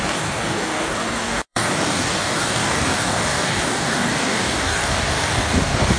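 Floodwater rushing through a street: a loud, steady rush of fast-moving water. It breaks off for a moment of silence just under two seconds in, then carries on.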